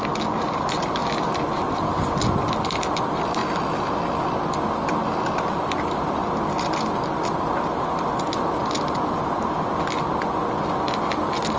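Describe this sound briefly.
Cats chewing dry kibble: a scatter of small, sharp crunches over a steady low background rumble.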